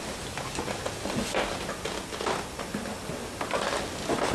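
Handling noise as a scoped rifle is worked down into a tight foam cutout in a hard plastic case: a few light knocks and rustles, with one sharper knock about one and a half seconds in and a cluster of soft taps near the end.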